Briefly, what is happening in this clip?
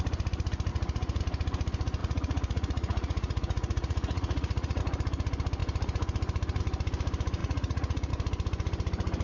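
Small engine running steadily at constant speed, with a fast, even rattling vibration over it.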